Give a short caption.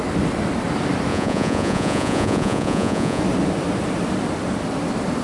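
Sea waves washing in and breaking over a flat, layered rock shore.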